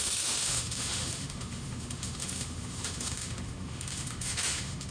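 Plastic packaging rustling briefly at the start, followed by faint scattered clicks and taps of handling over a steady low room hum, with one more short rustle near the end.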